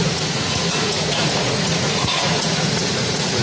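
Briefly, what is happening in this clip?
Four-track tablet strip packing machine running.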